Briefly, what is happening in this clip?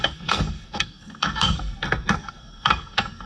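Wrench turning the nut of a crankshaft alignment tool, pulling a Husqvarna 372 chainsaw crankshaft into its main bearing.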